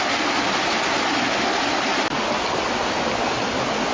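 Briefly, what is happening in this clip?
Steady rushing outdoor background noise, like running water.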